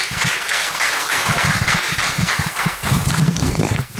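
Close rustling and handling noise with irregular low knocks and thumps, as of cloth and a microphone being handled.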